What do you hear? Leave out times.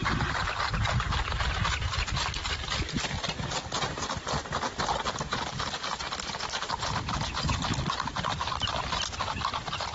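Hoofbeats of two Icelandic horses ridden along a gravel road: a quick, even patter of hooves, with a low rumble underneath.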